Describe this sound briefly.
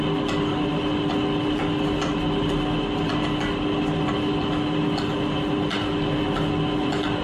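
A spoon stirring butter and sugar in a glass bowl: light, irregular clicks of the spoon against the glass.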